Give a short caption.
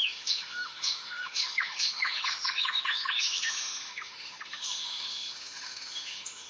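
Small birds chirping and singing.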